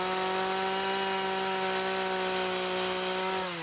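Gas chainsaw held at full throttle while its bar makes a shallow cut into a wood block, the engine pitch steady, then dropping back toward idle near the end as the saw comes out of the wood.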